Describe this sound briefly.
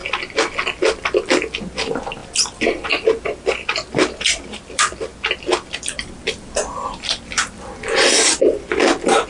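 Close-miked chewing of freshly made napa cabbage kimchi with rice: many quick, crisp crunches and wet mouth sounds.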